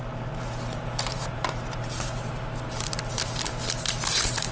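Hockey trading cards being handled and a thin plastic card sleeve or pack wrapper crinkling. There are a few faint clicks at first, then a run of crackling rustles over the last couple of seconds, all over a steady low hum.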